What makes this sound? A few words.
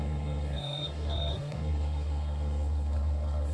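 excavator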